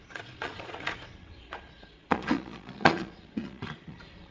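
Blister-packed Hot Wheels cars being picked up and handled in a cardboard case: plastic blisters and card backs clacking and rustling in short, irregular clicks, with two sharper clacks about two and three seconds in.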